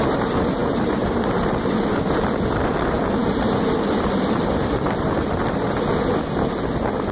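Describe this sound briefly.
Steady rumble of a moving freight train heard from aboard it, with wind buffeting the microphone.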